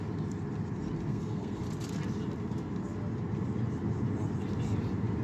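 Cabin noise of a Boeing 737-800 taxiing with its CFM56-7B engines near idle: a steady low rumble that grows a little louder about halfway through.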